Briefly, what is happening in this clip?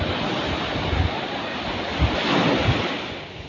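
Small sea waves breaking and washing up a sandy shore.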